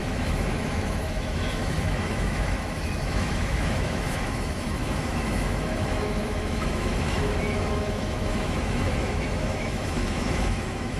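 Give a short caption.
Autorack freight cars rolling past steadily, a continuous rumble and clatter of steel wheels on the rails.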